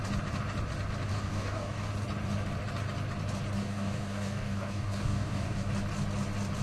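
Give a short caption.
Ceiling fan running, its motor giving a steady low hum under the even whoosh of the blades.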